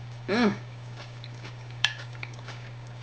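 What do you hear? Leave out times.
Eating salad.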